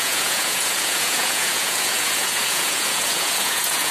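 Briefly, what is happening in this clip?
Heavy rain falling on a flooded street.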